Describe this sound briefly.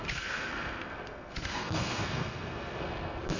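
Aerial firework shells bursting overhead: about six sharp bangs in quick, uneven succession.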